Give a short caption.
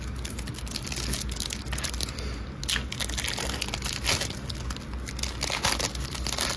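Foil wrappers of Pokémon trading-card mini booster packs being crumpled and torn open by hand.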